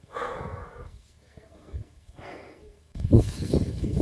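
A hiker's heavy breathing on a steep climb: faint breaths with the effort of walking uphill. About three seconds in, a sudden loud, low rushing noise starts and a tired, exhaled 'uff' is heard.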